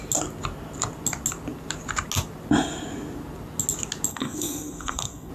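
Irregular clicking of computer keyboard keys and a mouse, single clicks and short runs with gaps between them.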